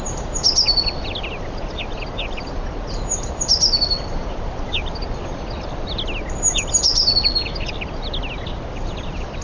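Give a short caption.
Small songbirds singing.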